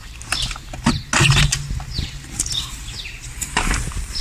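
Plastic hubcap being pulled off a car's steel wheel. It pops loose with a sharp snap about a second in, with a few lighter clicks around it.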